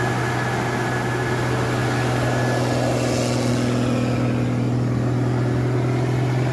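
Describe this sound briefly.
Case 2555 cotton picker running steadily.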